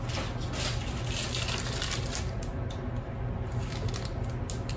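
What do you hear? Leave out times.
Small handling noises of cake-decorating work.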